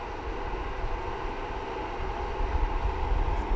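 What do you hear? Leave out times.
Wind rush and the rumble of longboard wheels rolling fast on asphalt.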